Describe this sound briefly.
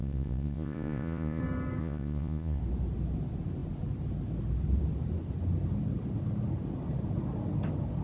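Steady low rumble of background noise.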